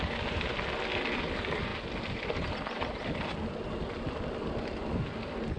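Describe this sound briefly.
Wind buffeting a bike-mounted or rider-worn camera's microphone while riding a mountain bike, with steady rumble and scattered rattles from the bike on the trail.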